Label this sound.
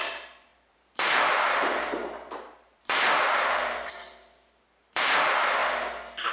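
pistol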